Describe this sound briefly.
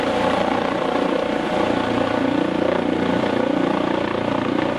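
Eurocopter EC155 twin-turbine helicopter running steadily and loud: an even turbine whine layered over rotor noise, with no change in pitch or level.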